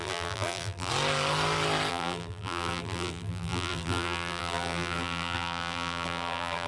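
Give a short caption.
Mud bog truck's engine revving hard as it drives through the pit, its pitch climbing and falling again and again, over a steady low engine drone.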